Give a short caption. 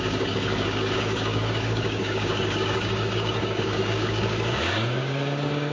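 A MerCruiser 5.0-litre V8 stern-drive engine running out of the water on a flushing hose, with water discharging through the prop hub. It idles steadily, with quick throttle blips that rise and fall in pitch.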